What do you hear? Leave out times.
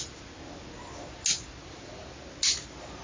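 Bonsai pruning scissors snipping the thin twigs of an elm bonsai.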